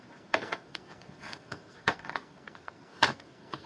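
Short, sharp plastic clicks and taps from handling a motorcycle headlight unit in its plastic surround. There are about five or six scattered clicks, the loudest about two seconds and just over three seconds in.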